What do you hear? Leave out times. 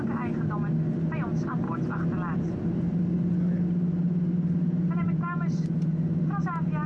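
Jet airliner's engines at low power heard inside the cabin while taxiing after landing: a steady low drone.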